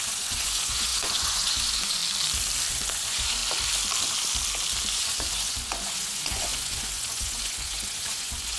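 Beef tenderloin sizzling in butter in a frying pan while a metal spoon bastes it, with a steady hiss and a few light clicks of the spoon against the pan.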